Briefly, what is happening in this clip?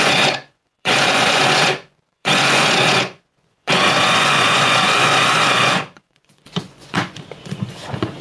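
Braun hand blender's mini chopper attachment mincing cold raw chicken into paste.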